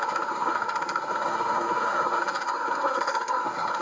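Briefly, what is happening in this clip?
Milling machine, a 1938 Bridgeport M-head, drilling bolt and dowel holes in metal cylinder blocks: a steady running whine with the drill cutting.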